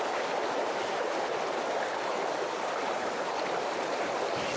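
Steady flowing river current, an even rush of moving water with no breaks.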